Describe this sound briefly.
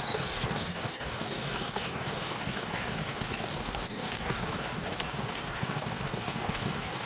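Steady rush of falling water from a waterfall.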